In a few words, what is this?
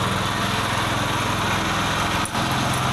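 weeder engine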